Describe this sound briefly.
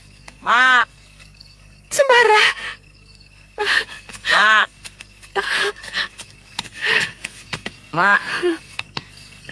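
People's voices in short bursts of calling and talking.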